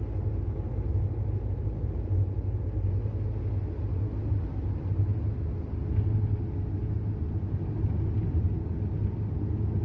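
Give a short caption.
Cabin of a single-deck bus moving at a steady speed: a constant low rumble of engine and road noise, with a faint steady hum above it.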